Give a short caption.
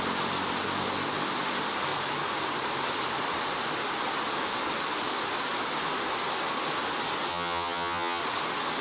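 Steady rushing outdoor noise.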